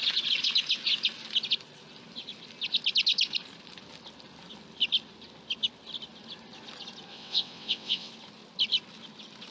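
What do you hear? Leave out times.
Common redpolls calling.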